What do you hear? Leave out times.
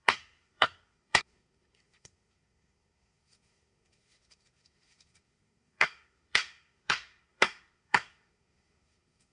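Wooden stakes being pounded into the ground with a wooden pole.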